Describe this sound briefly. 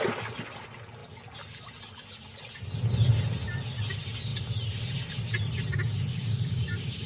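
Birds chirping and calling.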